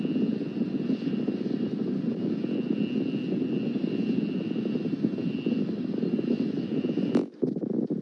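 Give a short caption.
A steady low rumbling noise with a faint, thin, high-pitched whine over it, broken by a few brief clicks and short dropouts.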